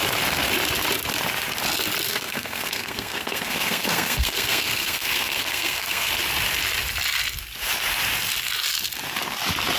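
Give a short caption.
Coarse rock salt pouring from a bag into a plastic bucket.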